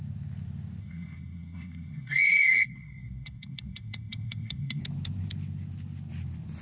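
A single short whistle that rises and then holds steady, followed a second later by a quick run of about a dozen sharp clicks, all over a steady low rumble.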